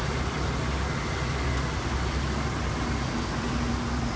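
Steady drone of the engines and rushing air inside an airliner's cockpit on final approach, with a faint steady hum joining about three seconds in.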